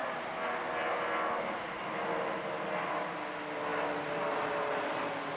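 An aircraft's engine drone, several steady tones drifting slowly lower, over the wash of surf that swells and fades.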